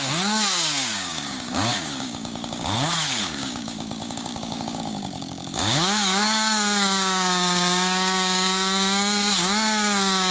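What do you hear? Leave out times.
Husqvarna 555 two-stroke chainsaw bucking logs.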